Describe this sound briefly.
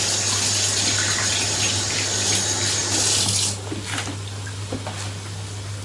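Kitchen tap running into a sink while hands are rinsed under the stream.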